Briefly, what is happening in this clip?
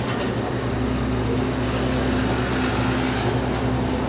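Steady low engine hum.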